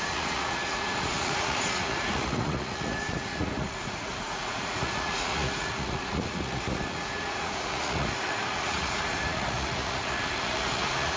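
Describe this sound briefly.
Airbus A319 airliner's turbines whining steadily at the stand, a continuous hiss with several constant high and middle tones, as for start-up before pushback.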